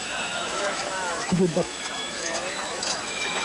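Indistinct voices of people talking, with one louder voice breaking out briefly just under one and a half seconds in, over a few faint clicks.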